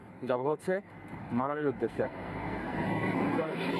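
A road vehicle approaching along the road, its engine and tyre noise building steadily through the second half, heard under a man's voice.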